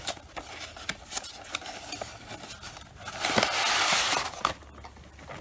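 Packet of cornstarch handled over a bowl: light clicks and taps, then a burst of crinkling rustle about three seconds in that lasts about a second, as the cornstarch is tipped in.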